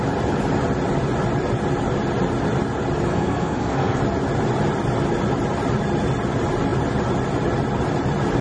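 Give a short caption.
Jet aircraft noise in two parts.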